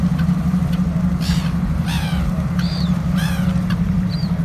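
A boat engine running with a steady low drone, while gulls call over it about five times in short, falling cries.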